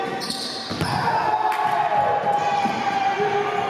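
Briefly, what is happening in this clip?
Volleyball being struck during play.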